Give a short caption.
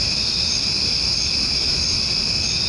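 Chorus of night insects, steady high-pitched trilling.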